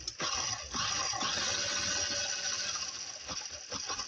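Plastic gears and wheels of a LEGO car spinning with a whirring rattle and a few clicks, slowly dying away as they run down.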